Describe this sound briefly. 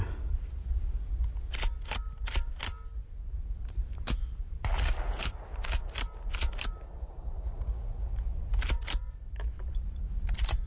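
Irregular series of sharp clicks and knocks, some in quick clusters and several with a brief metallic ring, over a steady low rumble of wind on the microphone.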